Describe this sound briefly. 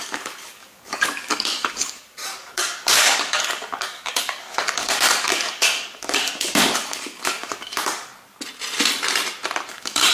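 Timberland boots stomping on and grinding the shattered pieces of a plastic kit model car: irregular cracking, crunching and snapping of hard plastic, in clusters with short pauses between.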